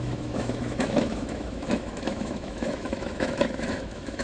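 A motor vehicle's engine hums briefly and fades within the first second, followed by scattered sharp knocks and clicks.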